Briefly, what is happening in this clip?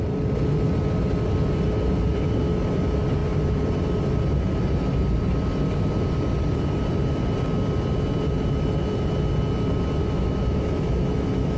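Jet airliner's turbofan engines heard from inside the cabin over the wing.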